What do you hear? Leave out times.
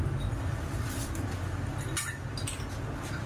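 A steady low rumble starts abruptly and runs on.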